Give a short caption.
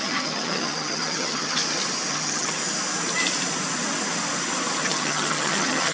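Steady outdoor background hiss with no clear monkey calls, a couple of faint short chirps in it.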